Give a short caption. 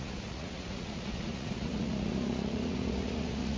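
Heavy rain and road traffic passing on a flooded road: a steady hiss of rain and tyres through water, with vehicle engines.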